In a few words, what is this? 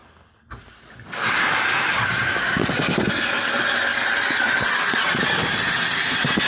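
bathtub faucet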